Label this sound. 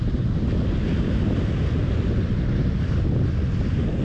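wind and surf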